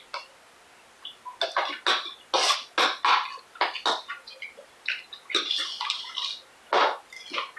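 A metal spoon clinking and scraping against a ceramic bowl as food is scooped up and eaten: a run of short clicks and scrapes, thickest in the middle, with one sharper knock near the end.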